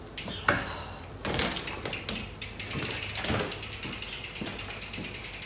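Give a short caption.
Mountain bike's rear freewheel hub ticking as the wheel turns.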